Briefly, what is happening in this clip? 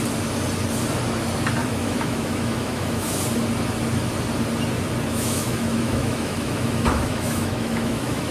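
Steady low machine hum in the background, with soft scrapes and small clicks of hands working wiring inside an open sheet-metal laser source chassis.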